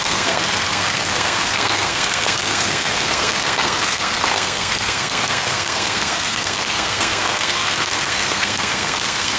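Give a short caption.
Steady rainfall: an even hiss of many drops, with scattered sharper ticks of single drops hitting a surface.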